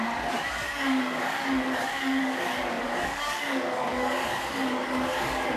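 Hand-held immersion blender running in a tall cup of seeded, quartered tomatoes, puréeing them. Its motor pitch wavers up and down as it works through the load, and it stops about five and a half seconds in.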